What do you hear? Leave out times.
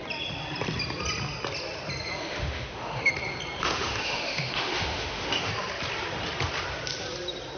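Badminton rally in a large sports hall: sharp racket hits on the shuttlecock and players' footfalls on the court floor, echoing in the hall, with people talking throughout.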